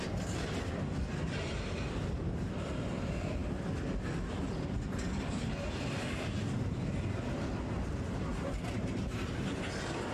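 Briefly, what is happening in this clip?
Container freight train wagons rolling past at very close range: a steady, loud rumble of steel wheels on rail, with clickety-clack over the rail joints.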